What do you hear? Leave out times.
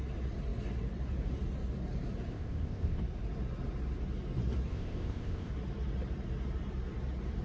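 Car driving along a highway: a steady low rumble of engine and tyre noise.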